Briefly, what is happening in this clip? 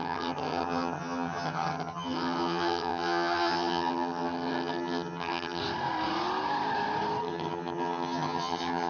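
LS1 V8-swapped Nissan 240SX drifting: the engine revs rise and fall over and over as the driver works the throttle, over tyres screeching and skidding.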